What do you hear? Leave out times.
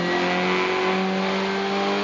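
Renault Clio Cup race car's engine heard from inside the cockpit, accelerating hard with its note climbing slowly as speed builds.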